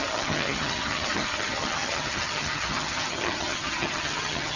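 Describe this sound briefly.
A stream of water pouring into a large fish tank and splashing steadily onto the water surface, as the tank is refilled with fresh water after half of it was drained.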